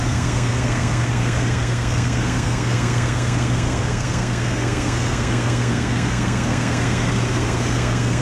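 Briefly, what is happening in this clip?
Piper Turbo Saratoga's turbocharged six-cylinder engine and propeller running steadily in level cruise flight: a constant low hum over an even rush of airflow noise.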